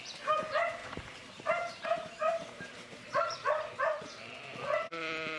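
Short animal calls repeated about two or three times a second, then one longer, steady call near the end.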